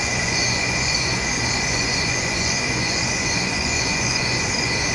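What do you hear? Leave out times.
A steady, high-pitched chorus of chirping insects, with a faster pulsing trill above a continuous tone. A few faint clicks are scattered through it.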